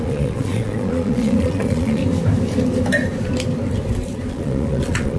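Metal utensils clinking against a steel stockpot and bowls: a few separate clinks, the sharpest about three seconds in, over a steady low hum.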